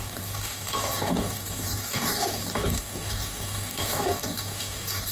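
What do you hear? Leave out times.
Beef liver with onion and ginger frying in oil in a wok, sizzling steadily, while a metal spatula scrapes and knocks against the wok at irregular moments as the pieces are stirred and turned.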